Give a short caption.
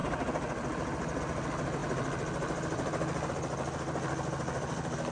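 Light two-bladed helicopter flying low, its main rotor making a fast, steady chop over the engine.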